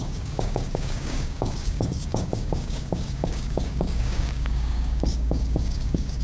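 Dry-erase marker writing on a whiteboard: a faint, irregular series of short taps and squeaks as the letters are drawn.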